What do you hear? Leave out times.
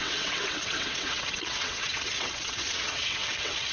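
Egg frying in hot oil with chopped garlic and spring onion in a wok, a dense crackling sizzle, stirred with a wooden spatula.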